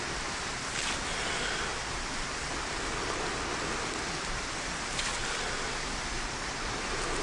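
Breath blown steadily into a smouldering bundle of dry bracken tinder to coax an ember into flame, with the dry stems rustling in the hands and a couple of faint crackles.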